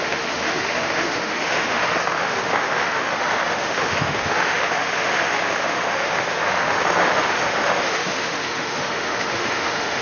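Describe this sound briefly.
Heavy rain pouring down steadily on a paved street.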